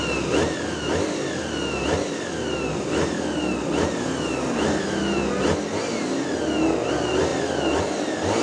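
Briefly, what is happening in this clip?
Sport motorcycle engines revving in quick repeated blips on the starting grid.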